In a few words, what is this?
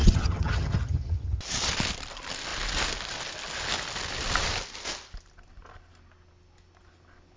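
packaging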